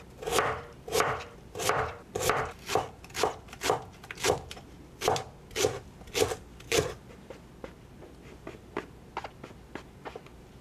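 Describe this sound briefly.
Kitchen knife cutting white radish on a wooden cutting board.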